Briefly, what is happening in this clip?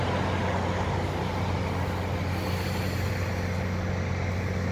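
Steady low hum of a vehicle engine idling in stopped traffic.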